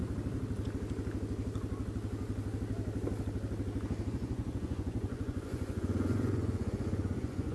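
Motorcycle engine idling with an even, rapid pulse, then getting louder for a moment about five and a half to six and a half seconds in as the bike pulls away.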